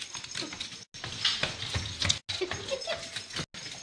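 Pets at play: scrabbling and light knocks, with a few short cries a little past halfway. The sound cuts out for an instant three times.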